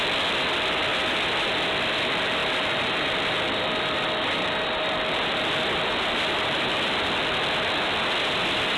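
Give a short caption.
Loud, steady wind rush on an RC plane's onboard camera microphone in flight.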